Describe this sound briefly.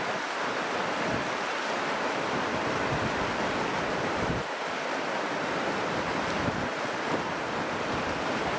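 Steady rush of river water pouring over a low concrete weir, with occasional wind buffeting on the microphone.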